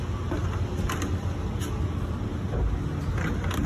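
A few short clicks and knocks from a front door being handled and opened, the loudest near the end, over a low steady rumble.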